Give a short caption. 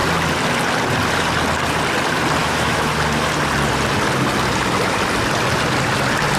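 Shallow stream running over stones.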